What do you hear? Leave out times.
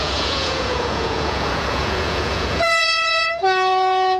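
Stadler diesel freight locomotive sounding its horn in two short blasts.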